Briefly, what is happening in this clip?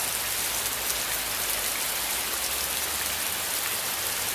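Steady rain, an even hiss with faint scattered drop ticks that holds at one level throughout.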